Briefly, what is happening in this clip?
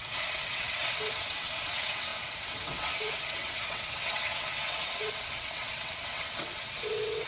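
Fish pieces sizzling as they shallow-fry in hot oil in a pan.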